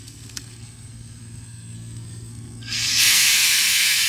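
Compressed air hissing loudly and steadily from a pneumatic stunt ratchet charged to about 400 psi. The hiss starts suddenly about three seconds in, over a low steady hum.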